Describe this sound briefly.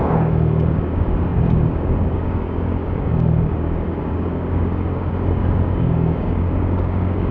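Motor scooter engine running steadily while riding along a road, with wind and road noise; its low hum shifts in pitch a few times with the throttle.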